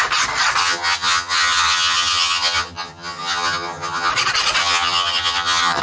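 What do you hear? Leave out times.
A liquid-glue bottle's tip is rubbed back and forth across paper, spreading glue in many quick strokes, with paper rustling.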